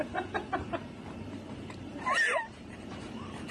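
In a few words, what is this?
dog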